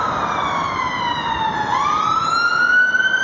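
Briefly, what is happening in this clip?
Fire engine's two-tone-free wailing siren.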